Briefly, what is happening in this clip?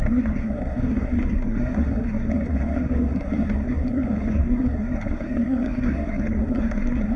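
Wind buffeting and rumbling on a bicycle-mounted action camera's microphone while riding, mixed with tyre and road noise and a steady low hum.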